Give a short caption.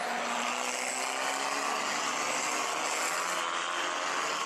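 Several Formula 4 single-seater race car engines running at racing speed and overlapping, their pitch rising slowly as the cars accelerate.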